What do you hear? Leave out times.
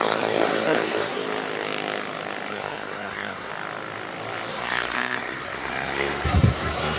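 Single-engine Cessna's piston engine and propeller running at takeoff power during its takeoff roll, a steady drone whose pitch sinks a little as the plane passes and draws away.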